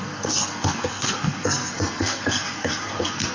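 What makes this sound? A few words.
stylus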